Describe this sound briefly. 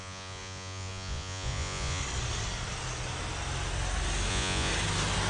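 Street traffic: a motor vehicle passes close by.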